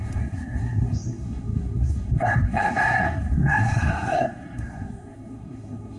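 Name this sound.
rooster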